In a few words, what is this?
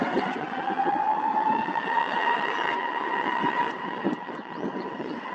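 jet engine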